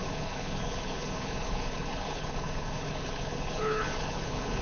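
Steady low hum under background noise, with one short pitched toot just before four seconds in.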